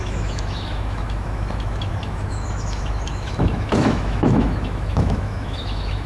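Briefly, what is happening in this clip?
Birds chirping over a steady low rumble.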